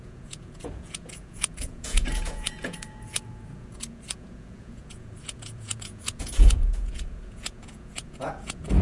Bunyi no.7 gunting rambut ver 2
hair cut ambience
haircut, cut, hair, barber, clippers